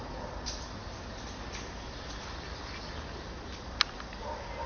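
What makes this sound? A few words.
outdoor ambience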